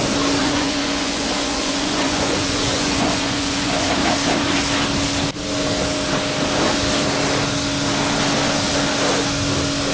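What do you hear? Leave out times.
A Kärcher K5 pressure washer runs with a steady electric hum while the lance's jet hisses against the motorcycle, rinsing off snow foam.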